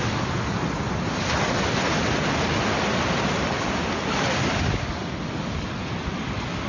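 Ocean surf washing up on a sandy beach, with wind rumbling on the microphone; the wash swells louder about one and a half and four and a half seconds in.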